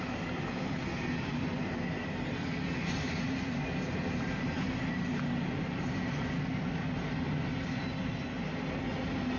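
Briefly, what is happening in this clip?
Double-stack intermodal freight cars rolling past close by: a steady loud rumble and rattle of steel wheels on the rails, with a faint high wheel squeal that comes and goes.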